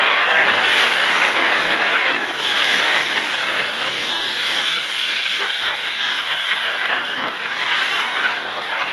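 Wind and small waves washing onto a shell beach, heard as a steady hiss. The low end is stripped out and the sound thinned by a high-pass filter and noise-removal processing.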